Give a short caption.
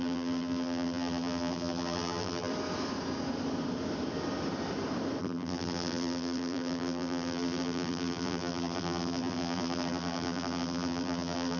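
Caterpillar 3126 inline-six diesel engine of a government-surplus generator set running.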